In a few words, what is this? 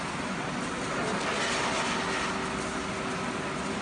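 factory machinery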